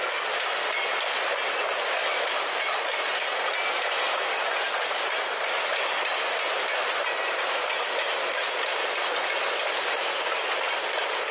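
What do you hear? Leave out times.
Freight train of covered hopper cars rolling past at steady speed: a continuous steel-wheel-on-rail running noise with many quick clicks as the wheels cross rail joints.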